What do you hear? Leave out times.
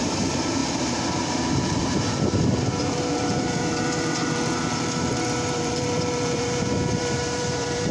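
Claas self-propelled forage harvester and a tractor with its trailer running steadily while cutting and chopping maize: a continuous heavy engine drone with a steady whining tone, swelling louder a few times.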